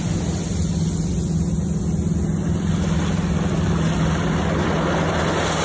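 Surf washing up a sandy beach over a steady low rumble; a wave's swash grows louder from about three and a half seconds in as the water runs up over the sand.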